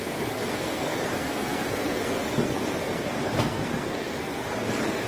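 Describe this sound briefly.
Steady din of a railway carriage repair workshop.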